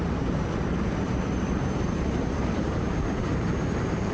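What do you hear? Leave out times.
Ducati Scrambler Sixty2's air-cooled V-twin engine running at a steady cruise under heavy wind rush over the helmet-mounted microphone, ridden gently for break-in.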